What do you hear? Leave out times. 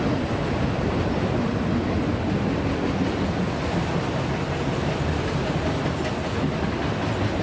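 Freight train of autorack cars rolling past steadily, the wheels clicking over the rail joints.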